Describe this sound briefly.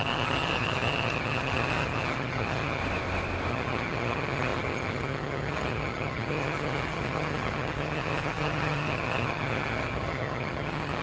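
Motorcycle riding along at a steady road speed, heard from a helmet-mounted camera: a continuous engine drone under rushing wind noise, its pitch rising and falling gently with the throttle.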